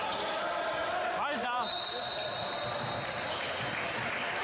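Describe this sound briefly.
Basketball game sound in a large indoor hall: a ball bouncing on the court, with players' and coaches' voices echoing, and the loudness staying even throughout.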